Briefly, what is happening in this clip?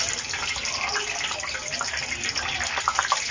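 Cooking oil pouring into a nonstick frying pan and sloshing as the pan is tilted to spread it: a steady liquid hiss.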